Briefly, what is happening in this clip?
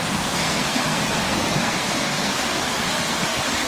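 Ocean surf breaking on a sandy beach, a steady wash of noise, with wind buffeting the microphone.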